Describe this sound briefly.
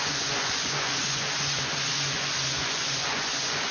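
Pressure washer jet spraying down a hog pen: a loud, steady hiss of high-pressure water over a steady low hum.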